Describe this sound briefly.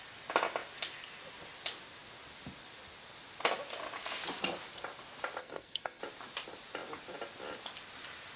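Irregular clicks, scratches and light metallic rattles of a small terrier pawing at a wire dog crate, its claws ticking on the wire and on the tile floor.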